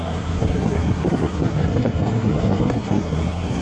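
Diesel engines of a Komatsu hydraulic excavator and a farm tractor running, a steady low rumble with small irregular knocks over it.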